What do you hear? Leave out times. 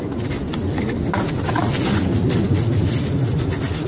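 A small cardboard knife box being slit open and unpacked by hand: scattered scrapes, rustles and small clicks of cardboard and plastic wrapping.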